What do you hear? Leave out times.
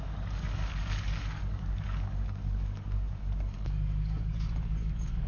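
A four-wheel drive's engine running as it tows a caravan away, its note shifting up and down several times as the revs change.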